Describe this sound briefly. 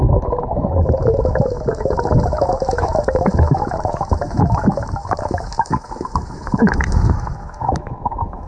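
Underwater water noise as a freediver swims: muffled rushing and gurgling with irregular knocks and thumps.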